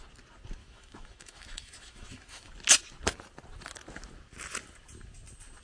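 Footsteps crunching on a dirt and gravel road at walking pace, with two sharp clicks about halfway through, the first the loudest sound.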